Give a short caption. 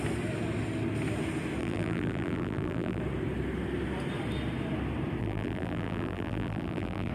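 An engine running steadily with an even low hum.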